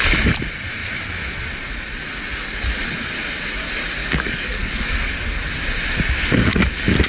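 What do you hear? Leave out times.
Kayak running a whitewater rapid: a steady rush of fast water.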